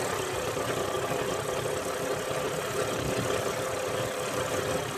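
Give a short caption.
Engine of a motorized outrigger boat running steadily under way, a constant hum with no change in speed.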